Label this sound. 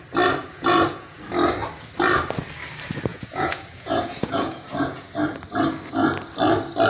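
pig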